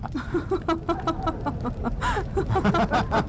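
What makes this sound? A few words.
laughter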